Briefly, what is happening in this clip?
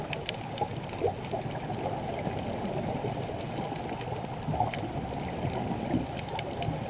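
Muffled underwater ambience just below the surface of a coral reef: a steady low rush of moving water.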